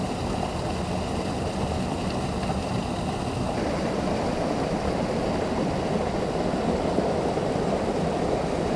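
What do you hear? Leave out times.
Small mountain stream pouring in little waterfalls over boulders into pools: a steady rush of falling water.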